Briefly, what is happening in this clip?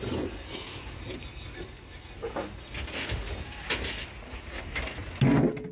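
Loose rock knocking and scraping against other rock and the steel of a stopped jaw crusher as stones are shifted by hand in its jaws.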